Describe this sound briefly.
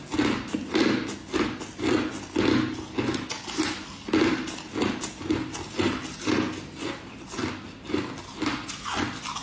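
Crushed ice being chewed close to the microphone.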